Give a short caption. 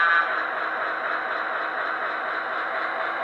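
Sound decoder of an HO-scale Broadway Limited Paragon 2 SW7 diesel switcher playing through the model's small onboard speaker.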